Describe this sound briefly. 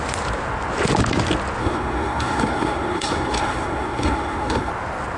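Dry wooden sticks knocking and clattering against each other as a bundle of branches is handled and laid down.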